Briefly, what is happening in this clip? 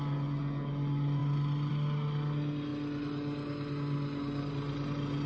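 Exmark commercial self-propelled walk-behind lawn mower running at a steady engine speed while cutting grass, its hum holding one even pitch.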